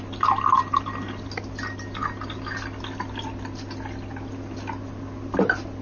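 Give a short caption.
Water poured from a glass jug into a drinking glass: faint trickling and splashing.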